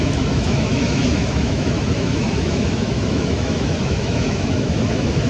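Steady, loud rushing roar of breaking ocean surf and whitewater, with no separate crashes standing out.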